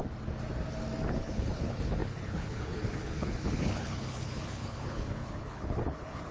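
Wind buffeting the microphone of an open vehicle under way, over a steady road rumble, with several short thumps from bumps.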